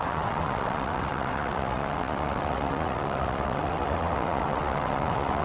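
Airbus A330-300 jet engines running at low taxi power as the airliner rolls slowly onto the runway: a steady jet noise with a low hum beneath it.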